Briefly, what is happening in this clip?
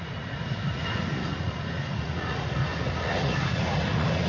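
Boeing 767-300 freighter's twin turbofan engines at low taxi power, a steady jet hum with a thin high whine.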